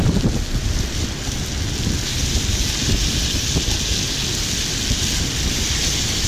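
Snook fillets frying in a pan over a campfire: a steady sizzle that grows louder from about two seconds in, over a constant low rumble.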